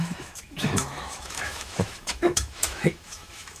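A man's short, muffled grunts and whimpering cries, with scattered knocks and scuffling, as of a bound person struggling inside a cloth sack on the ground.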